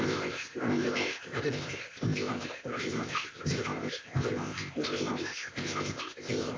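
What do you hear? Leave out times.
Whirlpool WTW4816 top-load washer in its wash stage.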